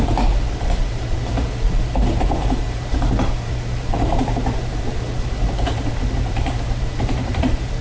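Typing on a computer keyboard: irregular runs of key clicks as text is entered, over a steady low hum.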